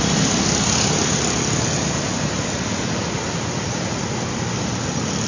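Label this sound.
vehicle engine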